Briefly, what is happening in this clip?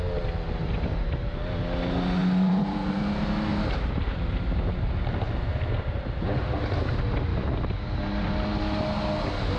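BMW K1600GTL's inline six-cylinder engine under way, its pitch dropping and climbing several times as the throttle is eased off and opened again.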